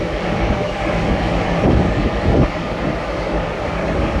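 Steady low rumble with a faint hum, typical of a ship's machinery heard on deck with wind on the microphone. Two short knocks sound about two seconds in.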